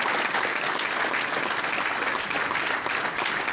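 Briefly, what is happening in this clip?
A roomful of people applauding, many hands clapping steadily.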